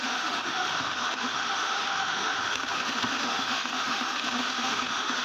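Homemade electric feed chopper, a motor-driven blade inside a plastic bucket, running steadily while fresh water spinach is pushed in and cut up.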